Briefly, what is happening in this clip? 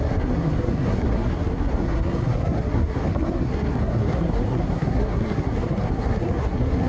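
Bass boat running at speed on a lake: a steady, loud rush of wind on the microphone over the outboard motor running underneath.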